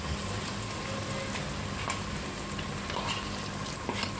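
Coconut milk bubbling and sizzling in a frying pan, with a few light clicks as seasoned baby fish are scraped from a bowl into it, about two, three and four seconds in.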